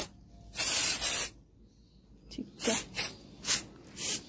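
Insect-killer spray against mosquitoes hissing in six separate squirts: a short one, a longer one of under a second, then four short squirts in quick succession.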